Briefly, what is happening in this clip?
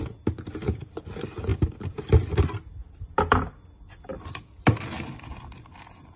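A plastic dog-food bin being handled: a series of sharp knocks and scrapes as the lid is worked open.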